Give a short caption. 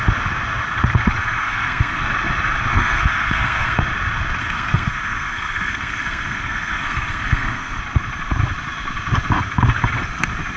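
ATV (quad bike) engine running at low cruising speed, with frequent short low knocks from the bumps of the ride.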